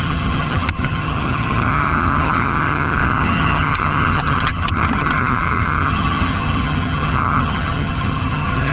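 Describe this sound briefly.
Motocross bike engine revving up and down over and over while being raced, its pitch rising and falling with the throttle and gear changes.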